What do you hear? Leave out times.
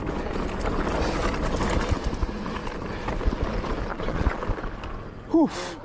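Mountain bike riding along a dirt trail: a steady rough noise of tyres on the ground, with the bike clattering over bumps.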